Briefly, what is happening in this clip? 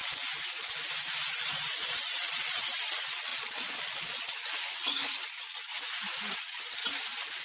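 Water spinach stir-frying in a hot wok, a steady sizzle as it is turned with a spatula. A few short knocks break in.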